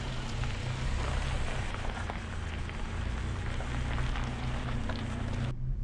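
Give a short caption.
Pickup truck engine running steadily at low revs while crawling up a rough off-road hill.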